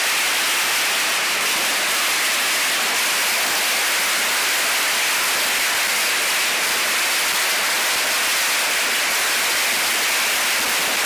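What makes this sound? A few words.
static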